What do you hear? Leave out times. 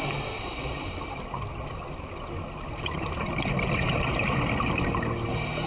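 Scuba diver breathing through a regulator, heard underwater.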